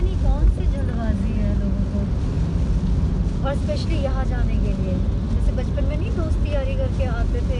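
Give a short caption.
Steady low rumble of a moving car heard from inside the cabin, with a woman's voice over it, sounding without clear words.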